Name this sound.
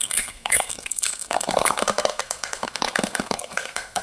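hairbrush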